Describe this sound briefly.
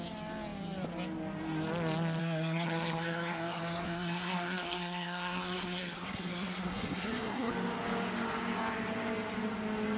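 Race car engines running hard as the cars accelerate and brake on a gravel course, their pitch rising and falling with the revs. More than one engine is heard at once.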